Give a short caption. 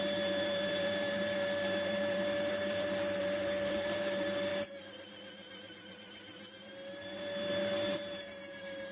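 Small air die grinder with a little grinding wheel, mounted on a lathe tool post, grinding the face of a medium carbon steel washer while the lathe turns in reverse.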